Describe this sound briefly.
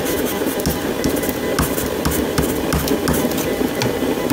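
Prismacolor coloured pencil rubbing on paper in small, faint strokes, with irregular light ticks as the lead strikes and lifts.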